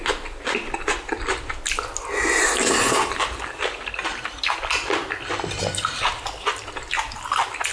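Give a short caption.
Close-miked eating: continual chewing and smacking of spicy Shin Ramyun noodles with bean sprouts.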